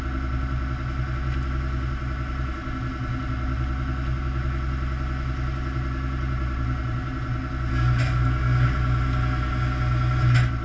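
Fishing boat's engine and deck machinery running steadily, a deep hum with a faint higher whine. About eight seconds in it grows louder, while the net of fish is hoisted, and a couple of sharp knocks sound near the end.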